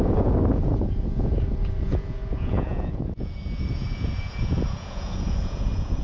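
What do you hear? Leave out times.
Twin turbine engines and rotors of an RAF Puma helicopter running loudly.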